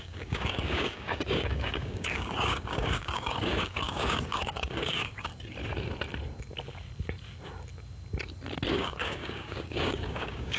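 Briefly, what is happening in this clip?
Blended ice crunched and chewed in the mouth: irregular crisp crunches.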